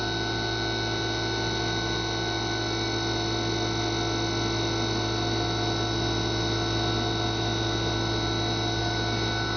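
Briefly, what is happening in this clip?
CNC mill spindle driven by a brushless DC motor, milling 6061 aluminum under flood coolant: a steady whine of spindle and cutter over the hiss of coolant and cutting noise.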